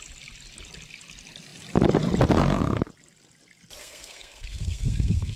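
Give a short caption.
Water from sump pumps rushing and trickling through a PVC piling and a steel jetting pipe as they jet down into the lake-bottom mud.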